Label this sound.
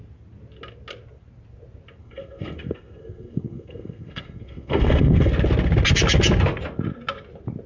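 budgerigar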